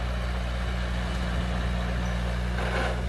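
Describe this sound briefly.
Heavy diesel engines of a bulldozer and dump truck running steadily, with a few short clanks and squeaks.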